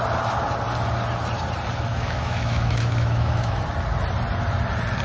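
Low, steady hum of a distant engine, swelling slightly a little past the middle.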